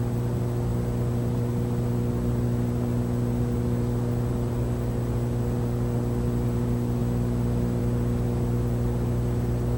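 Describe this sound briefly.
Low, steady electrical mains hum with a faint hiss over it.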